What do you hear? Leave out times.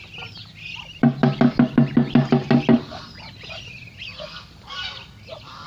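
Mixed farmyard flock calling: geese honking and ducks quacking, many short overlapping calls.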